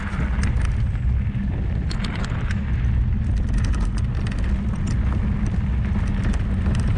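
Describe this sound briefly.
Wind rushing over the microphone and knobby tyres rolling over gravel as an e-mountain bike descends a forest trail at speed, with scattered clicks and rattles from stones and the bike.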